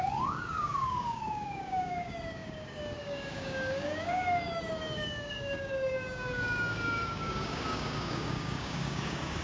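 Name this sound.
siren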